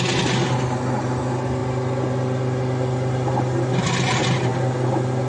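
DTF printer running: a steady machine hum, with short whirring bursts from the print mechanism near the start and again about three and a half seconds in as the print-head carriage shuttles across the film.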